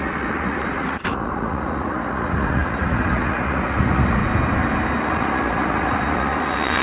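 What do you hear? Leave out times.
Airbus A300-600F freighter's twin turbofan jet engines at taxi power: a steady rushing noise with a thin high whine.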